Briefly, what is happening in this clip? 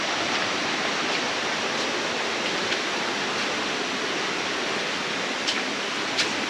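Steady even hiss of water, with a few sharp ticks scattered through it.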